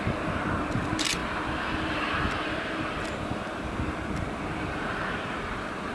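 A steady distant engine drone under gusty wind rumble on the microphone, with a brief hiss about half a second in.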